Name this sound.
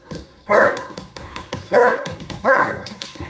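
dog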